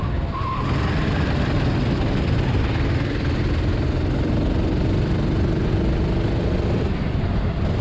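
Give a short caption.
Racing engines running continuously and loudly, with an engine note rising now and then as vehicles accelerate.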